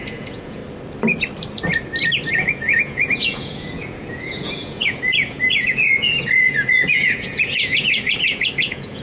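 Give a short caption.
Small songbirds chirping and twittering almost without pause, many short calls and quick trills overlapping.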